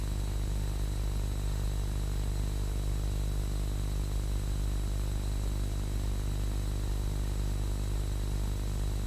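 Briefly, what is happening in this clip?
Steady low electrical hum and hiss with two faint high whines, unchanging throughout and with no other sound.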